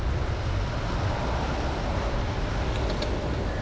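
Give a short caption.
Steady city street traffic heard while riding a bicycle on wet roads in the rain.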